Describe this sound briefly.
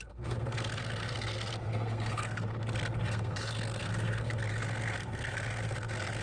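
Scroll saw running, its fine number 3 blade cutting small interior letter openings in thin walnut: a steady hum with a light rasping from the blade in the wood.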